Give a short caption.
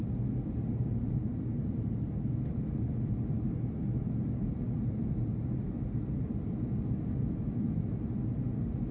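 Steady low rumble of an airliner's cabin on approach to landing: jet engine and airflow noise heard from inside the cabin, even and unbroken.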